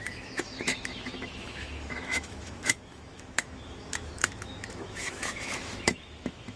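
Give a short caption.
Hands handling small metal moulds and hard cast pieces: a scatter of sharp clicks and knocks with some scraping.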